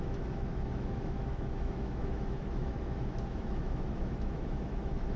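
Lorry cab interior at motorway speed: the steady drone of the engine and tyre and road noise, heard from inside the cab.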